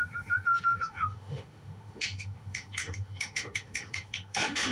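A thin, high, slightly falling whine for about the first second. Then a quick run of clicks and scratches from American bully puppies scrambling on the puppy pads in their wire pen, with a louder scuffle near the end.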